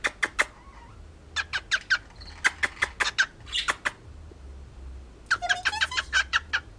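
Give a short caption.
Cockatiel calling in runs of quick, short, sharp chirps.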